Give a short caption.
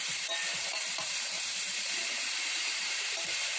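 Shredded cabbage sizzling in hot spiced oil in a karai as a metal spatula stirs it, with a few sharp clacks of the spatula against the pan.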